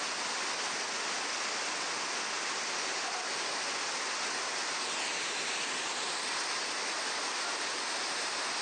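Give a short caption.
A waterfall pouring as a broad curtain over a ledge into a churning pool, a loud, steady rush of falling water at natural speed.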